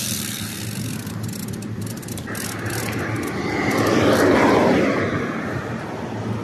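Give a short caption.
A mountain bike rolling along a paved road, heard from a handlebar-mounted camera.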